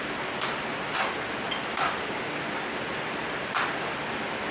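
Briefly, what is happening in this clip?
Spatula clinking and scraping against a skillet on the stove, about six sharp taps over a steady hiss.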